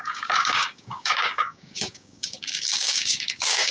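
Foil trading-card pack wrapper crinkling and tearing by hand in a series of short crackly bursts as a pack of O-Pee-Chee Platinum hockey cards is opened.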